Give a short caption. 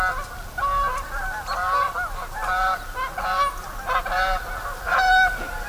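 Geese honking, many short overlapping calls, as a marsh ambience bed.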